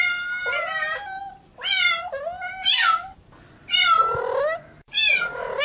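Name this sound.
cat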